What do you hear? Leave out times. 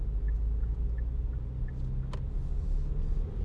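In-cabin sound of a Kia Optima SW's 1.7 CRDi turbodiesel four-cylinder under way: a steady low engine and road rumble, with the engine note slowly rising and falling with the throttle.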